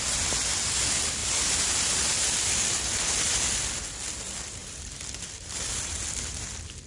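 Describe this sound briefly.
Rustling of plastic tent sheeting, with uneven stretches of louder and softer crinkling hiss.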